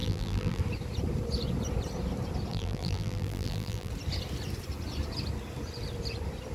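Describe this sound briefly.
Steady low outdoor rumble with a faint hum, and many short, high chirps of small birds scattered throughout.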